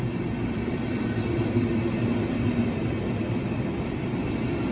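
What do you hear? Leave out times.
Flixtrain passenger coaches rolling past as the train pulls out of the station, steel wheels rumbling on the rails over a steady low hum, getting slightly louder as it goes.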